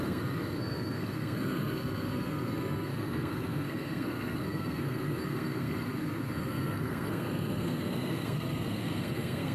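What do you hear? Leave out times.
Webasto Thermo Top V diesel-fired heater running: a steady roar from its burner and combustion fan, with a thin high whine over it.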